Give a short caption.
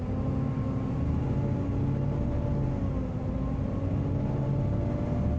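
Volvo B7TL double-decker bus under way, its cooling fan running loud with a steady hoover-like whine over the engine and road rumble.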